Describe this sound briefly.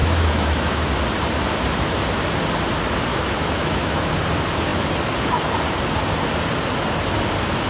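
Plaza fountain with dozens of vertical water jets, a steady rushing hiss of water shooting up and splashing back into the basin.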